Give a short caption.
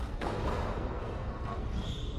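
A few sharp knocks of a squash ball bouncing in an echoing squash court, over indistinct background chatter.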